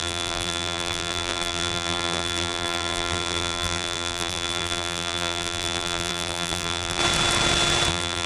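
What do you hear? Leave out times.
Parkzone F-27Q Stryker's electric motor and pusher propeller running, a steady whine with air rushing past.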